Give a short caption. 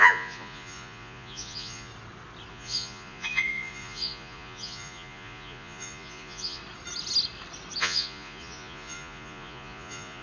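A dog barking.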